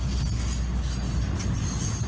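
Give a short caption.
Intermodal freight train cars rolling past at close range: a steady low rumble of steel wheels on rail, with a high hiss that flickers as the cars go by.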